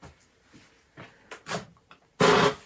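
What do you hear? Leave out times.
Scattered knocks and clicks of handling.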